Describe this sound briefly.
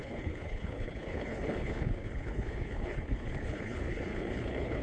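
Motorcycle engine running steadily while the bike is ridden along a dirt road, with continuous low rumble from wind and the road.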